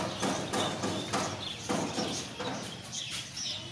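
Footsteps on a hard floor, about two to three a second, walking away and growing fainter.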